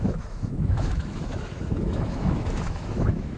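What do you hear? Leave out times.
Wind buffeting an action camera's microphone as a mountain bike descends, with continuous tyre rumble and rattling from the bike. There are a few sharp knocks.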